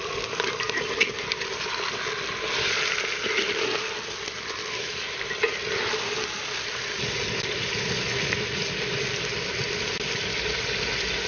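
Raw duck pieces frying in hot mustard oil and whole spices in a clay pot, just added: a dense, steady sizzle that swells briefly about two seconds in, with a few light clicks.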